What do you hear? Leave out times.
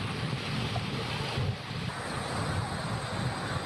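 Fast-flowing floodwater rushing and churning as it pours over a road embankment: a loud, steady roar of water.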